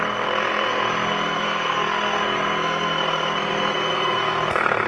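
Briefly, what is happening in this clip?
Small DC motor spinning a wheel, running with a steady hum-like whine.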